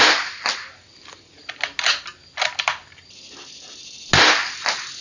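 Two shots from a Christensen Arms Ranger 22 bolt-action .22 LR rifle, about four seconds apart. Between them come several small metallic clicks of the bolt being worked to eject and chamber a round.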